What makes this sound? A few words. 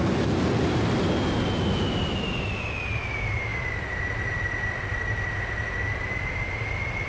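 jet engine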